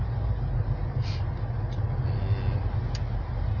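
Car driving, heard from inside the cabin: a steady low rumble of engine and road noise, with two faint ticks about a second in and near the end.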